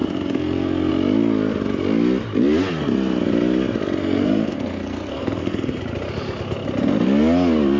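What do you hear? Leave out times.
2024 Husqvarna TE300 Pro's fuel-injected 300 cc two-stroke single ridden on a rough trail, revving up and easing off over and over, its pitch rising and falling.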